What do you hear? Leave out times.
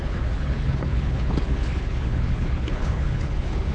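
Tennis ball struck by racket and bouncing during a rally.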